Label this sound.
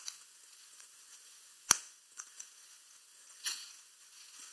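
footsteps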